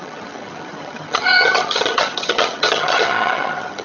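A short meow, then a quick run of mechanical clicks and rattles as the lid of a cat-in-a-box coin bank toy pops open.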